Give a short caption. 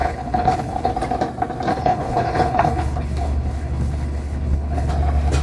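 Old microwave running with a steady hum while popcorn pops inside now and then, mixed with the light clatter of eggs and a plastic steamer lid being handled.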